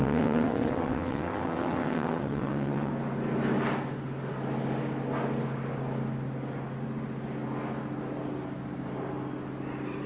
Sound effects > Other mechanisms, engines, machines
CESSNA Flyby 150Mts close
Cessna flyby, 150Mts close, last 2.77 miles for land procedure. Recorded with SONY IC Recorder. Mod. ICD-UX560F
airplane, flight, flying